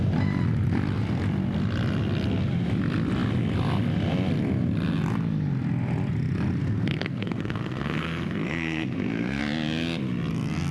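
A pack of motocross dirt bikes racing past on a dirt track, several engines running hard at high revs together. The sound eases a little as they pull away, and near the end one engine's pitch swings up and down as it revs through the gears.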